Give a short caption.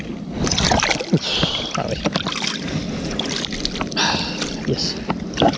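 Water splashing and sloshing around hands as a fish is released into the water beside an inflatable float tube, with irregular small splashes and handling clicks.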